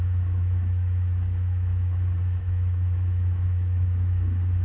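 Steady low hum with a faint hiss over it, unchanging throughout.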